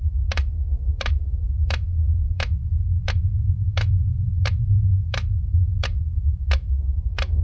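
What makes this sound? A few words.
clicks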